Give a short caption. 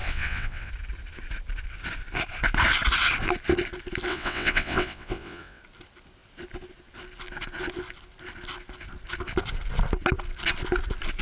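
Handling noise on a small camera: rubbing, scraping and many sharp knocks as it is moved about and gripped.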